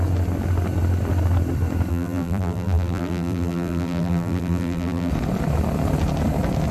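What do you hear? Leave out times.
Mutt Akita 125's 125cc single-cylinder four-stroke engine running steadily through a slash-cut exhaust freshly repacked with glass fibre packing, which the owner thinks has made it louder.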